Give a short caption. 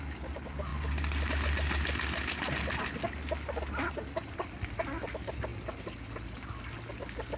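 Backyard fowl calling, short clucks and peeps scattered through.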